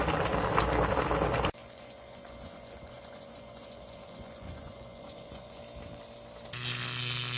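Spicy braised dried pollack (kodari jorim) boiling hard in a shallow pan, a dense bubbling and popping that cuts off suddenly about one and a half seconds in. A quiet stretch with a faint hum follows, and near the end a steady electric buzz starts.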